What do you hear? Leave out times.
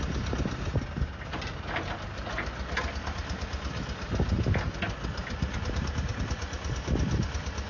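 John Deere 310G backhoe loader's diesel engine running under load as the backhoe boom, dipper and bucket are worked.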